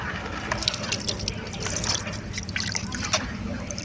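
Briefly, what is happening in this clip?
Water splashing and dripping in a plastic tub of water as water balloons are squeezed and thin jets of water squirt out: a scatter of small splashes and drips.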